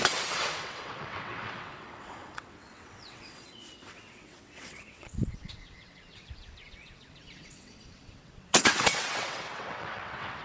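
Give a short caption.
A 12-gauge Mossberg shotgun firing slugs.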